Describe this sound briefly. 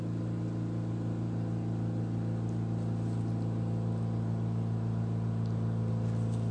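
Oxygen concentrator humming steadily.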